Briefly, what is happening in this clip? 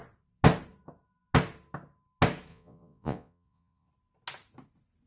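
Hammer striking a screw used as a punch, driving a small part into a portable air compressor's pump with a socket backing it: about seven sharp, unevenly spaced blows, with a faint steady ring between them.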